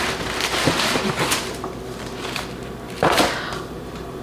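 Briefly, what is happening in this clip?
Paper and tissue paper rustling and crinkling in irregular handfuls as a gift bag is untied and its contents pulled out.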